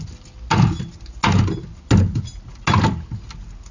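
Machete chopping raw chicken on a wooden board, a heavy chop about every three-quarters of a second.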